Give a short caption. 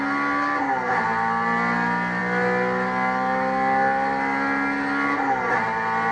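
Race car engine heard from inside the cabin, pulling hard with its pitch climbing steadily through each gear.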